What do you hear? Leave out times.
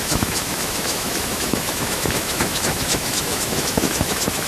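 Hands slapping lightly against the skin of a man's neck and under his chin in percussion massage (tapotement).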